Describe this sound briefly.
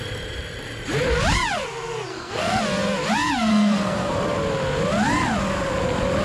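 FPV freestyle quadcopter's brushless motors and propellers whining over rushing air, picked up by the onboard camera. The pitch swoops up and down again and again as the throttle is punched and chopped.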